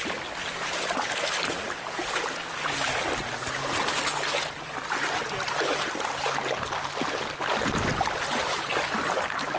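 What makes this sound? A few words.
water splashing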